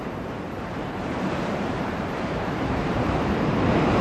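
Sea surf surging and foaming through a narrow rock channel: a steady rush of water that builds gradually louder toward the end.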